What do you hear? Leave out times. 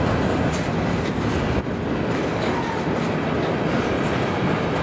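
Empty covered hopper cars of a freight train rolling past close by: a loud, steady rumble of steel wheels on rail with repeated clacks as the wheels cross rail joints.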